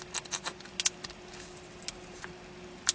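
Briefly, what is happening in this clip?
Plastic craft paint bottles being handled: caps clicking and bottles tapping as paint is squeezed out onto a palette.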